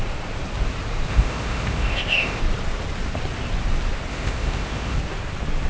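Outdoor ambience: a low, unsteady rumbling noise, with a small bird chirping briefly about two seconds in and again near the end.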